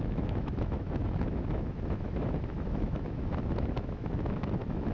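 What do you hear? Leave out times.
Wind buffeting the microphone and the wake rushing on a passenger ferry's open stern deck under way.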